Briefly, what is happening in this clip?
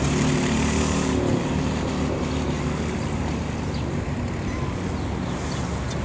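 A motor vehicle's engine in street traffic, passing by.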